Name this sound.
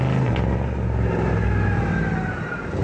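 truck engine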